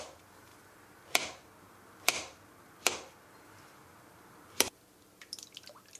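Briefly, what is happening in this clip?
Chef's knife cutting through a peeled avocado and knocking down onto a plastic cutting board.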